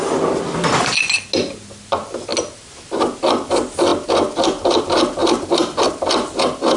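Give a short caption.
Hand tools and a gear puller being worked on an old electric motor's pulley on a wooden bench.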